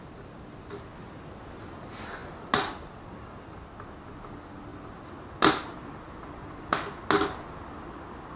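Four short, sharp clicks and knocks of hand tools against metal parts during work on a small dirt bike engine's piston and wrist pin, the loudest about five and a half seconds in, over a faint steady background.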